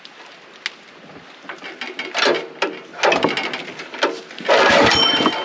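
Kohler engine on a Norwood portable sawmill being cranked over for a cold start after about three weeks unused: a click, then two short cranking bursts and a longer one of about a second near the end.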